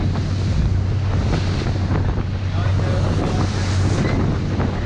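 Lobster boat's engine running with a steady low hum, under heavy wind buffeting on the microphone and waves splashing against the hull as the boat runs through a choppy sea.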